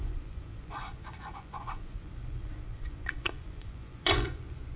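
Computer keyboard typing in short bursts of keystrokes, with one louder keystroke near the end.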